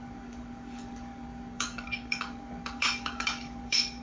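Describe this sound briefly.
A metal spoon clinking against a bowl and pot.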